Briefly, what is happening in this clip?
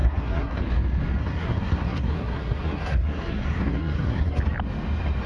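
Intermodal freight train's flatcars carrying highway trailers rolling past at speed: a steady rumble of steel wheels on the rails, with a few sharp clicks and clacks.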